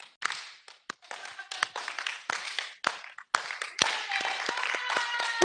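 Slow clap: single hand claps spaced about half a second apart, quickening and filling out into denser applause, then a loud, long 'woo!' shout near the end.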